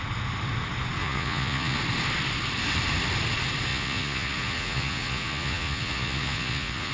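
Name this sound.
wind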